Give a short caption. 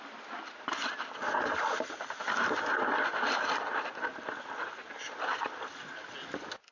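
Sea water splashing and gurgling around a small dive boat and the camera, in irregular bursts.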